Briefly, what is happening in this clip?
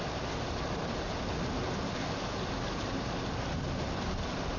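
Heavy rain pouring down steadily in a thunderstorm.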